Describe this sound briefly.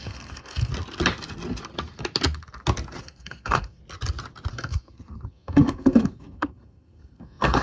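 A plastic blister pack on a card backing being torn and pried open by hand: irregular crinkling, tearing and sharp plastic clicks in short bursts with brief pauses.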